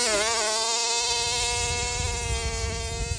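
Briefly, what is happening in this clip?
Gasoline RC car's small two-stroke engine at full throttle.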